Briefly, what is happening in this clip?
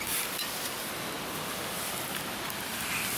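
Steady rushing of a small river's riffle, with a few short clicks and knocks scattered through it.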